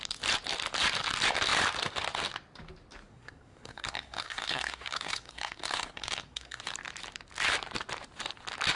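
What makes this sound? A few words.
card pack wrapper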